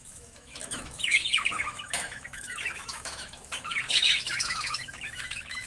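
Budgerigars chirping and chattering, many quick overlapping calls that start about a second in.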